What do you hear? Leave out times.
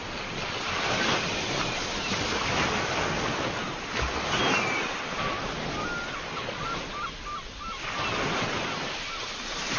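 Ocean surf.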